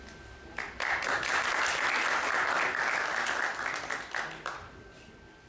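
Audience applauding: clapping starts abruptly about a second in, holds for about four seconds, then dies away.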